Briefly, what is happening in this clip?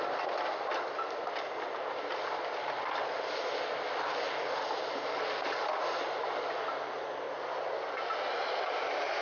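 Komatsu PC340LC hydraulic excavator's diesel engine working steadily under load while it digs broken concrete, with sharp clanks and knocks of concrete rubble against the bucket at intervals.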